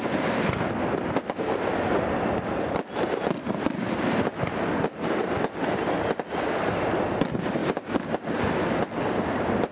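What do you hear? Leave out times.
Aerial fireworks bursting in a continuous run of sharp bangs and crackles, many in quick succession.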